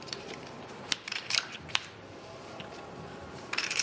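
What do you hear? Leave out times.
Playing cards being dealt from a card shoe onto a felt blackjack table: a run of short, sharp clicks and slides as each card is drawn and laid down.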